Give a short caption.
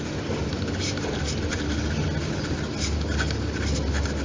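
Pen writing on paper: faint, irregular scratches of the pen strokes as a line of handwriting is written out.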